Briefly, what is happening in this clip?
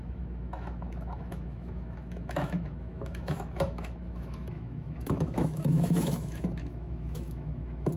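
Plastic food containers and packages being handled and set down inside a small refrigerator's freezer compartment: scattered knocks, clicks and rustles over a steady low hum.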